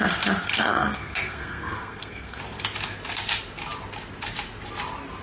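Scattered faint clicks and rattles of a folding tripod stand's plastic and metal parts being handled, as its lock is loosened and the stand adjusted.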